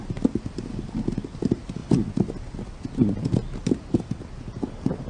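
Wild horses' hooves clopping on the ground in an uneven rhythm, about three or four strikes a second.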